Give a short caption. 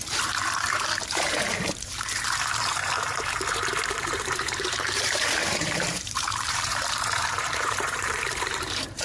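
Running water splashing into and over clay bowls as they are rinsed by hand, with a few sharp knocks of the bowls being handled.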